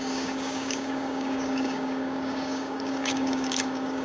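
A person chewing a mouthful of sausage McGriddle, a soft pancake-bun sandwich, quietly with the mouth closed, with a couple of soft wet mouth clicks late on. A steady low hum sits underneath.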